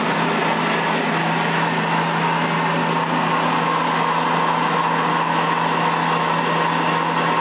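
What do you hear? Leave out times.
Spraying machine running under power: its air compressor and screw pump give a steady, unbroken mechanical drone with a constant low hum.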